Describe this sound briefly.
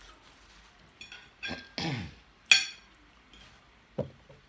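Sharp clinks of a fork on a ceramic plate during a meal.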